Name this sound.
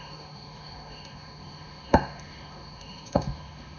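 plastic part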